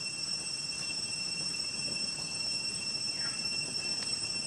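Steady high-pitched drone of an insect chorus of crickets or cicadas, holding several pitches at once. Twice, about three and a half seconds in and again near the end, a faint short call slides down in pitch.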